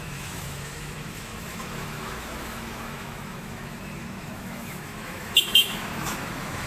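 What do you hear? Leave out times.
Steady road traffic rumble.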